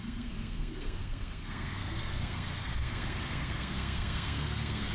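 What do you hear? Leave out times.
Volvo B10BLE single-deck bus's engine and drivetrain heard from inside the saloon while under way.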